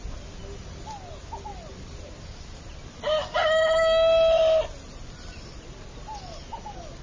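A rooster crowing once, about three seconds in: a short rising note, then a long held note of about a second and a half. A few faint short calls sound before and after it.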